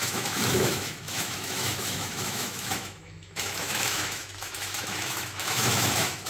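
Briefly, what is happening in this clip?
Plastic packaging of frozen food rustling and crinkling as bags are pushed and shuffled onto freezer shelves, rising and falling unevenly with a couple of short pauses.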